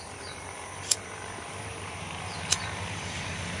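A handheld lighter clicked twice, about a second and a half apart, over quiet steady background noise, with a low rumble building toward the end.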